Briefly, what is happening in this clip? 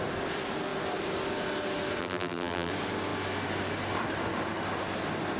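Sawmill log infeed of a squared-timber profiling line running: step feeders and chain conveyors moving logs, a loud, steady mechanical noise.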